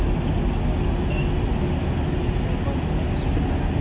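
Passenger ferry's engine running steadily under way, a low even drone heard from on board.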